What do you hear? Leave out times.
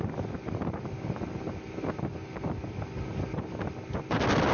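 Speedboat engine running with a steady drone, and wind buffeting the microphone.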